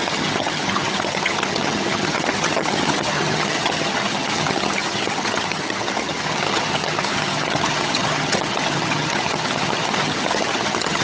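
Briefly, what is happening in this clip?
Steady rain falling, with sharp ticks of single drops striking hard surfaces.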